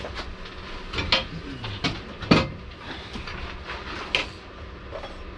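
Clanks and knocks of metal parts as a motorcycle engine is shifted into position in its frame: several separate hits, the loudest a little past two seconds in.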